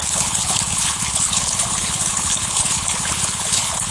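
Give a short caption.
Irrigation water running out of a pump's lay-flat discharge hose and flowing steadily over a flooded vegetable field in a continuous splashing trickle.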